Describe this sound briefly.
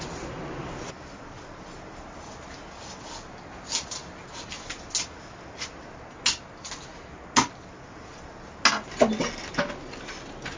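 A large kitchen knife knocking and tapping on a wooden cutting board as a whole raw chicken is cut up and handled.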